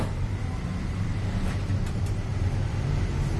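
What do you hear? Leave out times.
A steady low hum with a few light clicks and taps. The clicks come from a screwdriver and hands working on the metal parts inside an opened photocopier.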